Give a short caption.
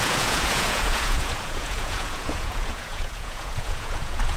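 Sea wave breaking and washing up the shore.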